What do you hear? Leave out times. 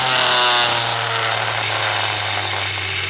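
Onboard engine of an Outlaw stock car racing round an oval, the revs climbing and falling away lap after lap as it accelerates and lifts off.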